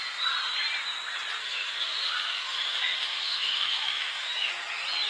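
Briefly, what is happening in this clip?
A chorus of many birds singing and calling at once, overlapping warbled and whistled notes that run on steadily.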